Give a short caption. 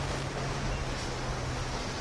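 Choppy inlet water and wind buffeting the microphone.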